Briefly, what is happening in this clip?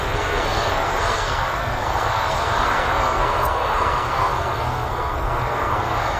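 The twin Pratt & Whitney Canada PW120 turboprop engines and propellers of an ATR 42-300 run at takeoff power as the airliner rolls down the runway and lifts off. It is a steady engine and propeller noise over a low rumble.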